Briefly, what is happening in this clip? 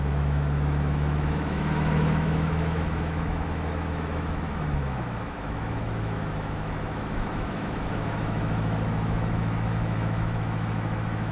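Isuzu KB300's 3.0 turbo-diesel engine and stock exhaust running while the pick-up drives, heard from a microphone under the truck.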